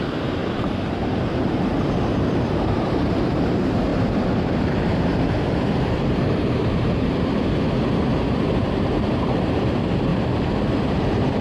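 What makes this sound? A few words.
river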